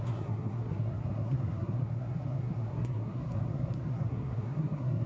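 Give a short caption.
Steady low rumble of cabin noise aboard a Boeing 747-400 airliner: engine and airflow noise heard from inside the passenger cabin.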